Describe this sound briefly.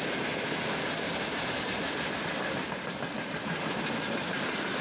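A train passing close by at speed, its wheels clicking over the rail joints.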